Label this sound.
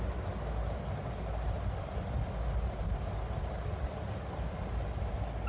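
cockatiel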